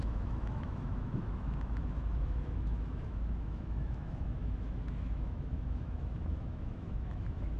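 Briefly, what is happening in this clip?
Street traffic noise: a steady low rumble of motor vehicles.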